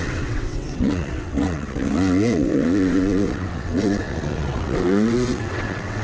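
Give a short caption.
Yamaha YZ250X two-stroke dirt bike engine, revved hard and backed off over and over.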